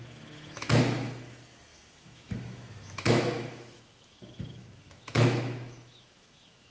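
Corded electric staple-nail gun (Modern M30F-U) firing U staples into a wooden block three times, about two seconds apart. Each shot is a sharp bang with a brief low hum, and there are lighter clicks between shots. The staples are not going fully into the wood.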